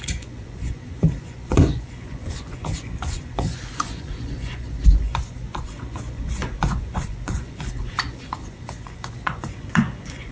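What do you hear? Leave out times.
Light, scattered clicks and taps of small metal and plastic carburetor parts being handled and fitted together by hand.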